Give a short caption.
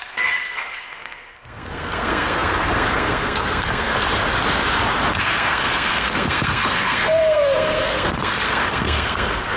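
Ice hockey play on a rink.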